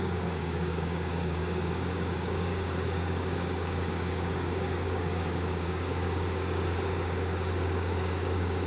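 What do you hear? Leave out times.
Crawler bulldozer's diesel engine running steadily as the machine pushes and grades dirt, its pitch shifting up and down several times as the load changes.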